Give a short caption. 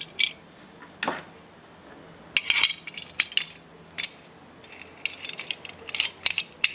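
Light metal clicks and clinks in irregular clusters from a small folding camping gas stove being handled: its steel pot-support arms are folded against the burner head and the wire valve handle taps against the body.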